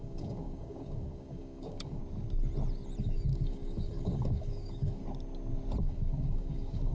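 Water slapping and knocking against a fishing kayak's hull, picked up through the boat, with irregular low thumps as the angler works the rod and reel.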